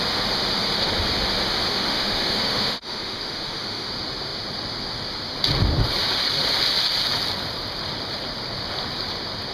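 Steady rush of a waterfall pouring into a rock pool, with one loud splash a little before six seconds in as a jumper hits the water feet-first from the cliff.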